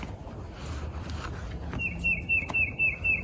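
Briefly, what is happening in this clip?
A songbird sings two runs of about eight quick, repeated, downward-sliding notes.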